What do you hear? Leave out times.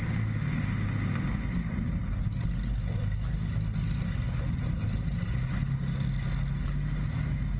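Light aircraft's piston engine and propeller running steadily at taxi power. The engine note shifts slightly in pitch a few times.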